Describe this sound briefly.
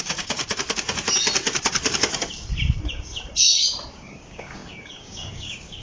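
White chickens being herded.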